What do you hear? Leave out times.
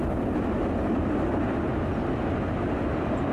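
Steady, loud roar of an EF-4 tornado's winds, with strong wind buffeting the microphone.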